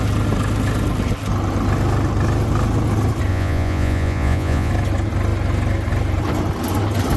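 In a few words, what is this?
diesel engine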